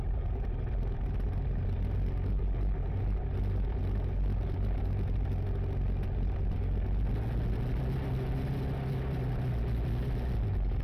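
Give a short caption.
Yamaha Raptor 700R SE quad's single-cylinder four-stroke engine running under throttle on a dirt track, very loud and close to an onboard action camera's microphone.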